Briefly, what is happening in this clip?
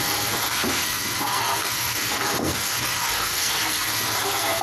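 Silicone spatula stirring jaggery and water in a frying pan, faint irregular scraping strokes over a low bubbling hiss, as the jaggery melts into a thin syrup.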